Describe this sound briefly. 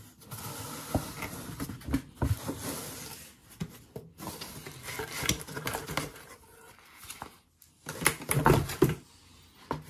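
Hands handling cookie packaging and treats.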